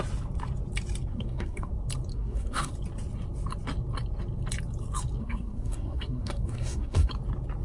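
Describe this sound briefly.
A person chewing and biting a fried chicken tender meal close to the microphone, with small crunches and mouth clicks over a steady low rumble inside the car.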